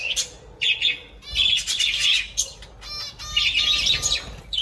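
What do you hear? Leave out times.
A flock of budgerigars chattering in bursts of rapid, high chirps, with bouts of wing flapping among them.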